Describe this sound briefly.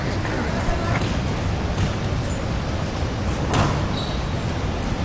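A squash rally on a glass court.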